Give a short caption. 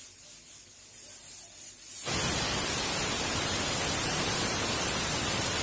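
Pressure cooker venting steam through its weighted valve.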